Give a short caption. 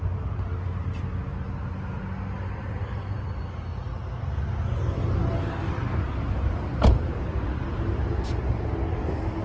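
A steady low rumble of outdoor noise on the microphone.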